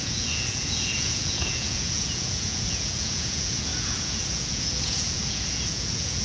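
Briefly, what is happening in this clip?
Tropical outdoor ambience.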